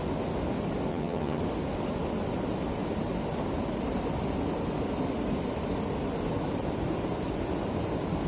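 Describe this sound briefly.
Mountain river spilling over a low rock ledge in small falls, a steady rush of water.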